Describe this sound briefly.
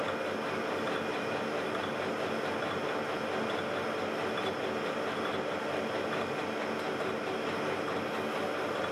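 Gear-hobbing machine running steadily while milling gear teeth: a continuous mechanical whir with several steady tones in it.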